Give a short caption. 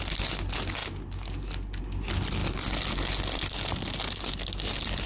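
Paper and clear plastic bread packaging crinkling and tearing as it is opened by hand, in irregular stretches.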